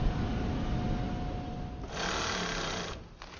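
Industrial sewing machine stitching in one loud burst of about a second, starting a little past halfway, over background noise with a faint steady tone in the first half.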